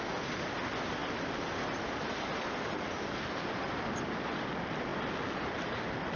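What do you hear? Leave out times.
Steady, loud rush of wind and propeller noise on the onboard camera of an electric FPV flying wing (850kv motor, 12x8 propeller) in low, fast flight, with no clear motor tone standing out.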